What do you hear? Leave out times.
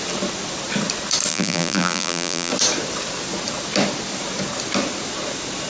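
Irregular bunches of light, sharp clicks and taps.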